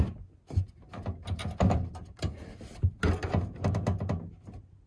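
Irregular clusters of small clicks and light knocks as hands handle a motherboard and its CPU cooler inside a PC case. The clicks come thickest about two seconds in and again from about three to nearly five seconds in.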